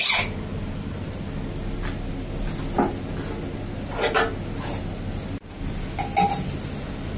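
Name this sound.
cordless drill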